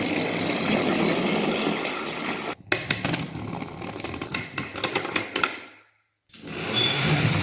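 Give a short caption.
Battery-powered motorized toy trains running on plastic track: a steady small-motor whir with wheel rattle.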